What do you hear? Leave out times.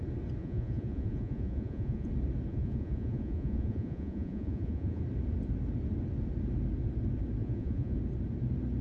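Steady low rumble of tyres and engine heard inside the cabin of a car driving along a road.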